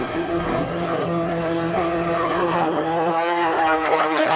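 Several Extra 300 aerobatic aircraft flying in formation, their piston engines and propellers making a steady drone. About three seconds in, one engine note rises in pitch and then slowly sinks as the aircraft pass.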